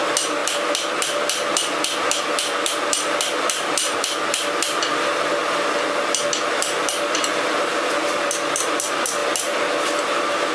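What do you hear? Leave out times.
Hand hammer striking red-hot steel on an anvil in quick, steady blows while forging an S hook; the anvil rings on under the strikes.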